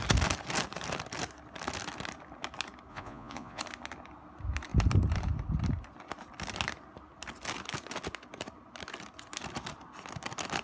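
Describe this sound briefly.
Plastic wrapper of a Tao Kae Noi Big Sheet crispy seaweed snack crinkling in irregular bursts as fingers handle and squeeze it, with three spells of low rumbling handling noise.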